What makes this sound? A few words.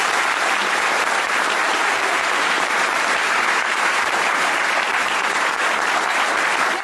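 applause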